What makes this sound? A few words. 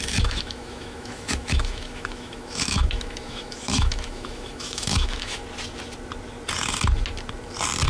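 whittling knife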